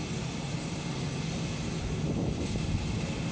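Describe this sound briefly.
Twin-engine turboprop airliner's engines running as it taxis: a high turbine whine over a steady low drone, the whine rising slowly in pitch.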